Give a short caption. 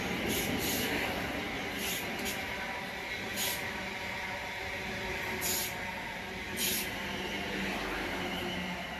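Electric multiple-unit passenger train running through a station at speed.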